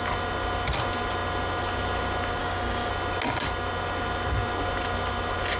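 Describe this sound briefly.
Trading-card pack being torn open and the cards handled.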